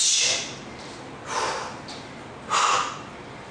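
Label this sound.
breathing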